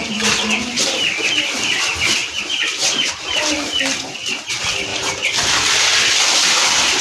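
Young chicks peeping: a rapid string of short, high cheeps. About five and a half seconds in, a louder rustling of sawdust being handled joins and partly covers them.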